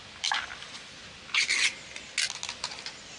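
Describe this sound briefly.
Small metal pet-food can being handled over plastic bowls, its lid worked open and the food tipped out.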